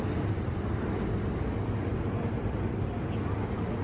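Loud, steady wind buffeting the microphone on the deck of a moving passenger ferry, over the ferry's low engine rumble and rushing water from its wake.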